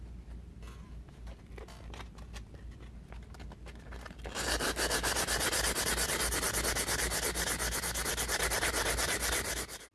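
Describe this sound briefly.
180 grit sandpaper rubbed by hand along the edges of G10 handle scales, rounding them over.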